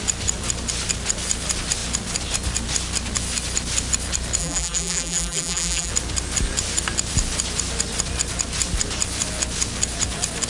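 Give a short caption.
Clock ticking with a fast, very even beat over a steady low mains hum.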